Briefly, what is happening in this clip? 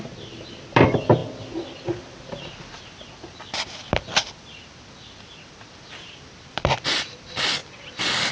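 Steel parts of old tin snips (blades, pivot bolt and nut) handled and set down on a wooden table: irregular clinks and knocks, some with a short metallic ring.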